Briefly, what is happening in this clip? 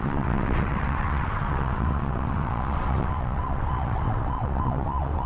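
Car driving through city traffic: steady low road and engine rumble.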